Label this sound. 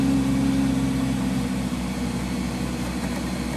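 motor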